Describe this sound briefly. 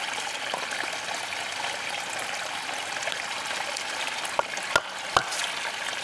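A Condor Hudson Bay large knife carving a tent stake against a log.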